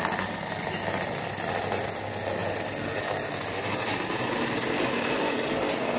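Model railway locomotive pulling wagons along the layout track: a steady low hum of the running train.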